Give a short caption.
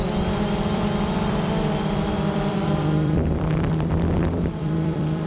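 DJI Phantom 2 quadcopter's motors and propellers droning close to the camera, their pitch shifting several times as the drone manoeuvres.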